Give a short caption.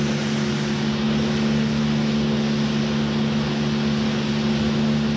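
A steady machine hum: a constant low drone with several fixed pitches over an even rushing noise, unchanging throughout.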